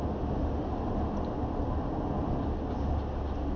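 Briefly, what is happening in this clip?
Steady low rumble of road and engine noise inside a car cruising on an expressway.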